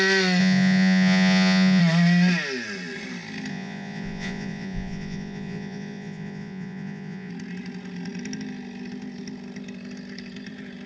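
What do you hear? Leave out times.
Two-stroke chainsaw cutting into lake ice.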